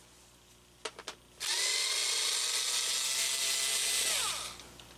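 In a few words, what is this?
power screwdriver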